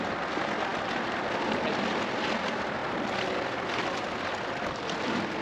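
Wind-driven chop splashing and washing against a rocky shoreline, a steady rushing noise with small splashes scattered through it, under a strong wind.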